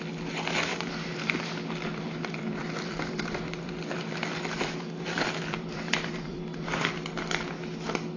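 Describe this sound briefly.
Chocolate bar wrapper crinkling in the hand in short, irregular crackles as chopped chocolate pieces are shaken out of it onto cake batter.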